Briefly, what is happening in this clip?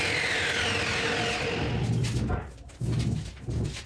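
A heavy black granite countertop slab scraping across the cabinet top as it is pushed into place against the neighbouring slab: a loud rasping rub in two long pushes.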